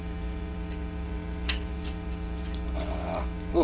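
Steady electrical hum with a stack of even overtones, with one light click about halfway through and a short spoken 'ooh' near the end.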